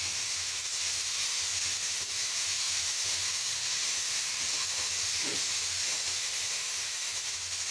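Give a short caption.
String beans (goru chikkudu) frying in oil in a pan, sizzling steadily while a wooden spatula stirs them, with a few scrapes and knocks of the spatula against the pan.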